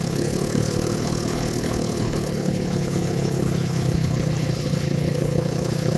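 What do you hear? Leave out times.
ATV engine running under way on a dirt trail.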